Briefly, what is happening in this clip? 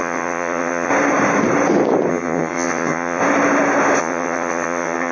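Jet airliner engines running at taxi power: a steady rumble with a constant whine over it.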